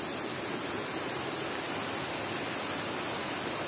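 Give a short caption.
Steady rush of a waterfall in full flow, water spilling over a mossy rock dome into a river.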